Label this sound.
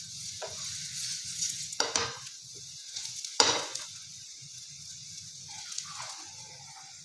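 frying food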